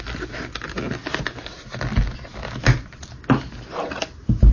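Leather holster rubbing and creaking as a revolver is handled and slid out of it, with several sharp knocks and clicks from the strap's snap and the steel gun through the second half.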